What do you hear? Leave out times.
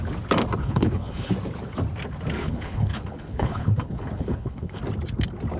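Choppy sea water slapping and lapping against a floating layout blind's hull, with wind buffeting the microphone; the water noise swells and eases irregularly, with a couple of brief sharp knocks.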